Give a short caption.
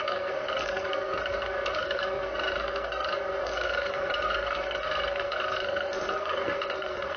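VEVOR electric wire stripping machine running with a steady whir as copper wire is fed through its blades, with scraping and scattered sharp clicks.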